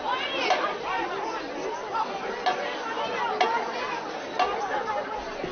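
A drum's sharp rim clicks keep a slow, even marching beat of about one click a second, with a click or two skipped, over the chatter of the crowd in the stands.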